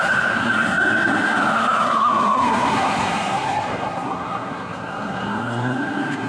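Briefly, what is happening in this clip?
Fire engine siren wailing, sweeping slowly up and down in pitch.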